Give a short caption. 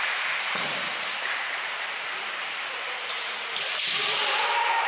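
Kendo sparring.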